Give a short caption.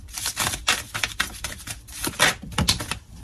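A deck of cards being shuffled by hand: an irregular run of quick flicks and snaps of card edges.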